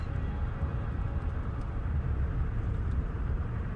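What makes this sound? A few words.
running water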